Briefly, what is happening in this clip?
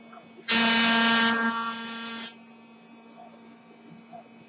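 MPCNC router machine milling a part.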